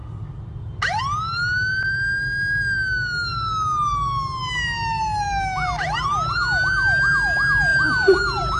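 Recorded emergency-vehicle siren played from a smartphone. About half a second in, a wail rises and slowly falls. Around five and a half seconds in it rises again and a fast up-and-down yelp joins it.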